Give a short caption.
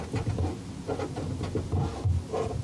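Felt-tip pen writing on paper: faint scratchy strokes in quick clusters, one word after another.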